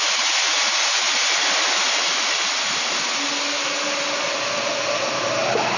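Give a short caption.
Subway train standing at the platform.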